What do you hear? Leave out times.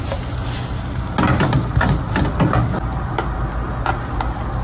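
Carrot pancake batter cooking in a greased, lidded frying pan over low heat: a faint steady hiss.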